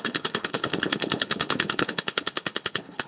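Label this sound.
paintball gun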